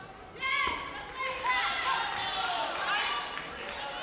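High-pitched voices calling and shouting across a large, echoing sports hall, with a single thump about a second in.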